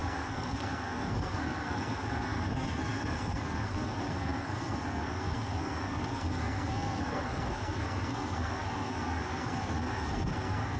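Steady wind rush over the microphone of a bike-mounted camera on a road bike riding at about 32 km/h.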